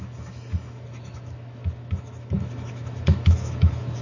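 Stylus writing on a tablet: scattered light taps and scrapes as words are handwritten, the sharpest tap about three seconds in, over a faint steady low hum.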